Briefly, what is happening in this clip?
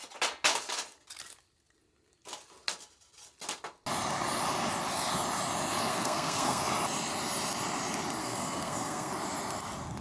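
Clinks and knocks of a folding steel fire pit being set up and split firewood being laid in it.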